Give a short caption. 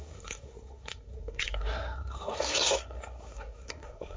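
Close-miked mouth sounds of a person eating braised pork leg curry with rice by hand: wet chewing and lip smacks.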